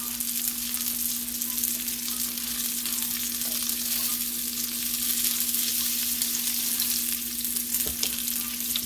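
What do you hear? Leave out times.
Lamb chops sizzling and crackling in butter in a nonstick frying pan, with a steady low hum underneath.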